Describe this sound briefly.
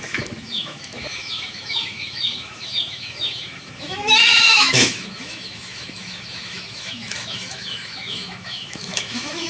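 A red onion being sliced on a boti, an upright fixed kitchen blade, giving sharp irregular snapping clicks as it cuts through the onion layers.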